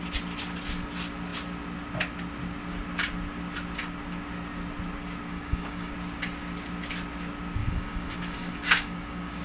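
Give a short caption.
Scattered small crinkles, taps and clicks of frosted privacy window film being handled and pressed onto a glass door pane, over a steady low hum.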